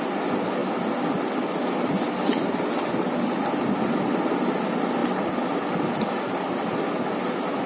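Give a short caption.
Steady mechanical whir in the background, with scattered clicks and short scrapes as the tape on a cardboard parcel is slit with a small blade and the box flaps are handled.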